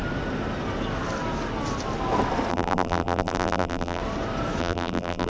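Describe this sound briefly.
Police cruiser at high speed, heard from inside the car: steady engine, tyre and wind noise.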